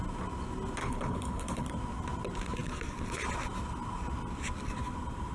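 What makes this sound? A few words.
handling noise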